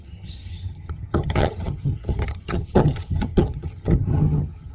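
Wet slime being kneaded, stretched and pressed against a tabletop by hand, making a quick irregular run of sticky squelches and small pops from about half a second in until near the end. The slime is stiff slime being softened by working hot water into it.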